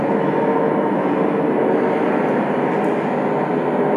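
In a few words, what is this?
machinery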